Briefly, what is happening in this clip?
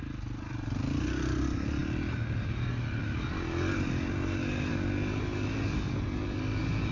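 Pit bike engine being ridden hard off-road, revving up and easing off again and again as the rider works the throttle and gears.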